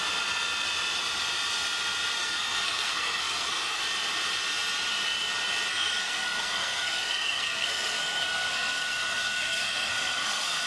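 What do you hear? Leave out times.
English Electric Lightning's twin Rolls-Royce Avon jet engines running on the ground.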